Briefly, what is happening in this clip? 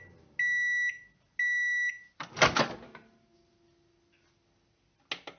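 Microwave oven running with a low hum that winds down.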